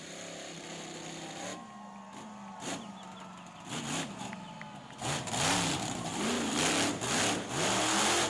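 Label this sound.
monster truck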